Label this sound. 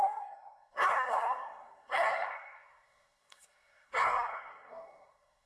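dog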